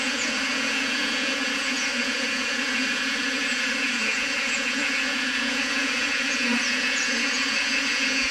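Swarm of honeybees clustered on a tree branch, many bees giving a steady, dense buzzing hum.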